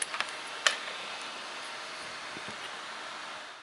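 A few small clicks from handling a Sony Ericsson Xperia X10 as its USB cable is pulled out, over a steady hiss. The hiss fades out near the end.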